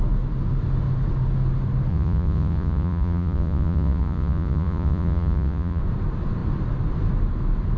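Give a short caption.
Steady cabin noise of a 2021 Renault Arkana 1.3 TCe cruising at motorway speed, heard from inside the car: a low, even road and tyre rumble with wind noise.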